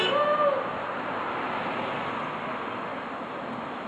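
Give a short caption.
Passing cars honking their horns in answer to 'Honk for jobs' protest signs.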